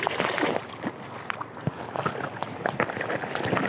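Choppy water sloshing and splashing close by, with many irregular short sharp splashes.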